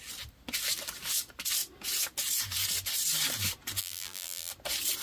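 Palette knife scraping acrylic paint across paper in short repeated strokes, a few a second, starting about half a second in.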